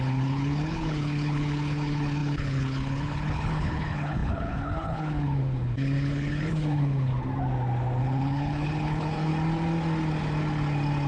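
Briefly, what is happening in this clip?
Turbocharged Nissan D21 Hardbody mini truck's engine held at high revs while drifting, engine speed rising and falling with the throttle over the noise of skidding tyres.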